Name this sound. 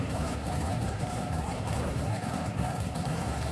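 drag car engine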